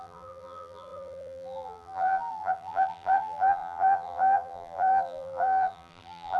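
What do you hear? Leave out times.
Bangkok-type zebra dove (perkutut) cooing.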